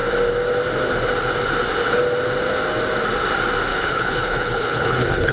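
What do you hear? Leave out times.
Nissan Almera GTI rally car's engine running hard, heard from inside the car. Several times the revs climb briefly, over a constant din of road and wind noise.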